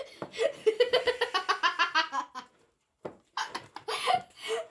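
A boy laughing hard: a fast run of ha-ha-ha pulses, a short break about halfway, then more laughter.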